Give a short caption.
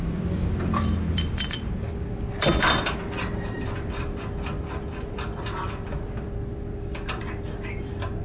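Heavy steel parts of a screen-printing carousel press being handled: scattered metallic clanks, clinks and knocks as the central hub is lifted off, fitted with a washer and set back on the post. A faint steady hum runs underneath.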